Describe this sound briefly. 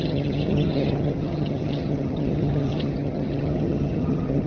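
Steady low rumble of wind buffeting the microphone.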